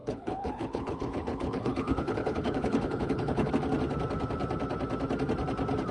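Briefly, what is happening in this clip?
Brother PE800 embroidery machine stitching. After a few separate clicks.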